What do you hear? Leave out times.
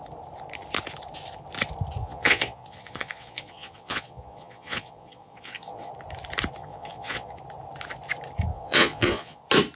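Soft clay being pressed and peeled out of a clear plastic tray by hand: irregular crackling clicks.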